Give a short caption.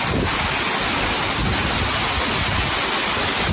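Waterfall spilling down a rock face: a steady, even rush of falling water, with a few short low thumps on the microphone.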